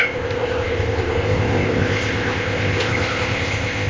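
A single short rising cry right at the start, followed by a steady hum with a low rumble underneath.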